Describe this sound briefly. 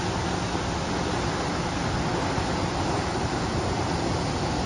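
Water gushing from a fire hydrant knocked off by a vehicle, shooting high into the air and raining down on wet pavement.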